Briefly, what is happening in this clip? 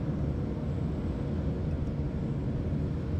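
Steady low mechanical drone with no change in level, with a couple of faint small clicks.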